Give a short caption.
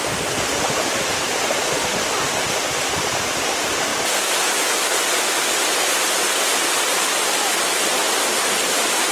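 Waterfall and a rushing river cascade: a steady, loud rush of falling water.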